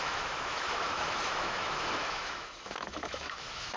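A steady rushing noise, then driftwood logs set down on a pile. There is a sharp wooden knock about three seconds in, a few light taps, and another knock about a second later.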